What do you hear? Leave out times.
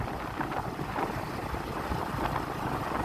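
Wind rushing over the microphone mixed with steady road and engine noise from a moving vehicle in strong wind.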